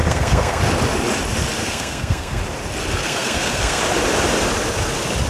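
Sea waves washing against a rocky shore, a steady wash of noise with wind rumbling on the microphone.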